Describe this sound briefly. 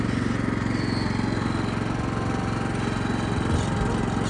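Massey Ferguson ride-on lawnmower's engine running steadily under load as it drives across the lawn.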